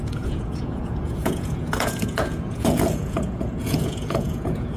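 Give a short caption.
A handful of light clicks and knocks of metal and plastic parts as a go-kart carburetor is worked loose from its hoses and mount by hand, over a faint steady low background noise.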